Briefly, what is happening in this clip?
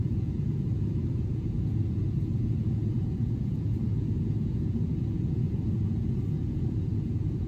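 Steady low roar inside a jet airliner's cabin on final approach: engine and air noise heard from a window seat over the wing, even throughout.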